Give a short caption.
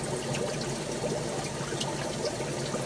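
Steady trickle of running water over a low, even hum.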